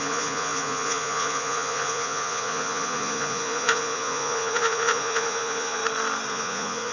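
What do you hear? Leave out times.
Boat engine running underway, its sound sped up fourfold into a high, blender-like whir.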